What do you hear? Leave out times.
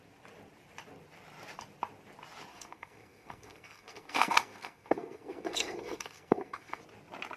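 Plastic telephone housing and its internal parts being handled during disassembly: scattered clicks, light scrapes and plastic rattles.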